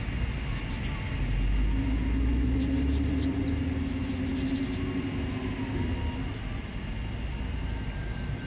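Low rumble of a passing vehicle, swelling for a few seconds, with faint crunchy chewing clicks over it.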